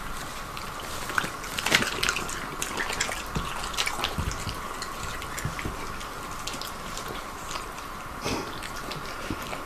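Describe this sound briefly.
Shiba Inu dogs chewing pieces of ribeye steak: irregular wet clicks and crunches of biting and mouthing meat.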